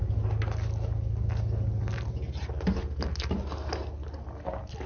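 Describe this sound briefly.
Close-miked eating: a person chewing and biting through mouthfuls of rice, dal and fried vegetables, with many short wet clicks and smacks over a low rumble.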